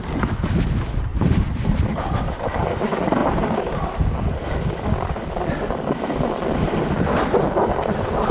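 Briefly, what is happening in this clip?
Skis hissing and scraping as they glide over tracked, packed snow, with wind rushing over the microphone.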